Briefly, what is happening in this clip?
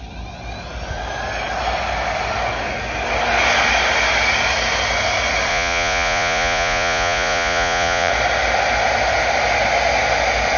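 Small handheld hair dryer blowing: a few clicks.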